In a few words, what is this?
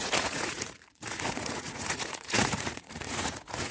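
gift wrap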